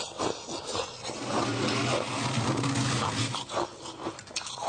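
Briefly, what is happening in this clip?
Thick freezer frost being bitten and chewed close to the microphone: a rapid, irregular run of crisp crunches.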